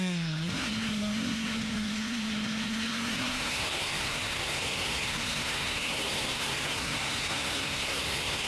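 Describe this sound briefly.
Honda CR race bike's 327cc TRX 250R two-stroke single-cylinder engine at high revs on track, with its pitch rising and falling with throttle and gear changes.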